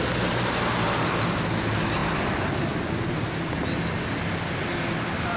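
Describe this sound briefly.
Steady outdoor background noise with small birds chirping.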